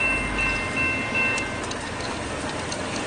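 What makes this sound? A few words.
crossing bell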